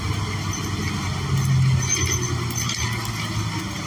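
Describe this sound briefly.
Interior of a 2014 New Flyer XN40 natural-gas city bus on the move: a steady low drone from its Cummins Westport L9N engine and the road.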